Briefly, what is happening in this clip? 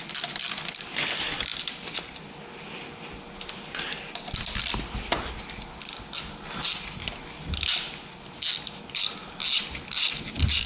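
Ratchet wrench with a socket clicking in short back-and-forth strokes while bolts holding the engine's fan bracket are loosened.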